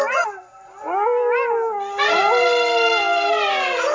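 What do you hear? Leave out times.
Several canines howling at once.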